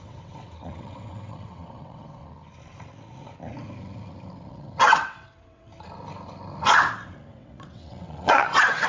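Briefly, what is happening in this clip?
Corgi growling low and steadily, with sharp barks breaking in.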